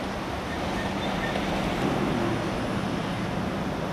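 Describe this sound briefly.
Steady highway traffic noise from an interstate.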